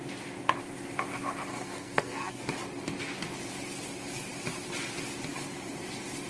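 Minced garlic sizzling in oil in a frying pan while a spatula stirs it, knocking against the pan a few times, over a steady low hum.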